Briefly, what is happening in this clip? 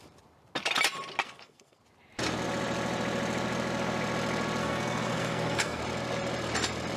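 Kubota B7500 compact tractor's three-cylinder diesel engine running steadily.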